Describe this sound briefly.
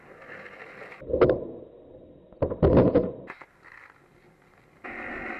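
Skateboard wheels rolling over rough asphalt, broken by sharp wooden clacks of the deck and tail striking the pavement, mostly in quick pairs as tricks are popped and landed or the board flips away.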